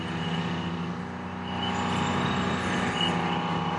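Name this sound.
crane engine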